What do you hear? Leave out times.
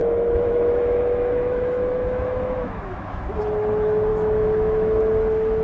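Porsche Carrera GT's 5.7-litre naturally aspirated V10 at full throttle, accelerating away.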